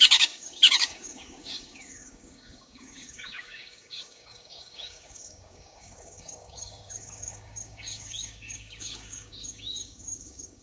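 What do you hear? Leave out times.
Wild birds calling: scattered short chirps and whistles over a steady high-pitched insect trill.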